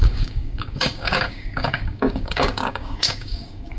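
Hands handling a small cardboard gift box as it is being opened: a handful of sharp, irregular clicks and taps.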